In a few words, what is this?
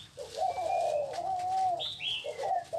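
dove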